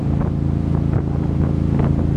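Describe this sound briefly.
Wake boat's inboard engine running steadily under way, a constant low drone, with the wake churning and splashing close behind the stern and wind buffeting the microphone.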